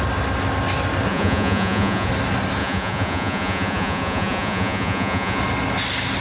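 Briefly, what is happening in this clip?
Amtrak Superliner passenger train at slow speed on the platform track.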